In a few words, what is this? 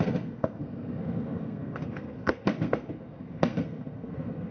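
fireworks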